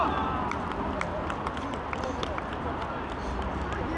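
A player's short, loud shout right at the start, then the pitch-side sound of a football match: a steady low rumble with scattered sharp clicks.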